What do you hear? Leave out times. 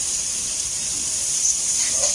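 Pork pieces grilling on a wire grate over charcoal, sizzling with a steady high hiss.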